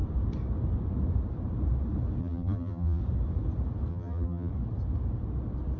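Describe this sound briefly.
Steady low rumble of a passenger train running, heard from inside the carriage.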